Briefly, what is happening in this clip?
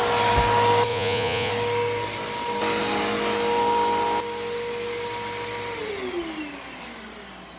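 Bissell PowerForce Helix Turbo bagless upright vacuum running over carpet. Its motor whine holds steady while the loudness rises and falls as it is pushed about.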